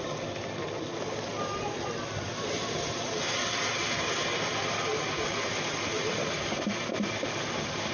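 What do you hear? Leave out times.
Chicken masala sizzling in a pressure cooker while soaked rice is tipped in from a bowl.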